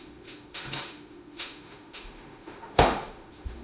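Freezer being opened and shut to put a stuffed Kong toy inside: a series of knocks and clicks of the door and handling, ending in one firm thump of the door closing about three seconds in.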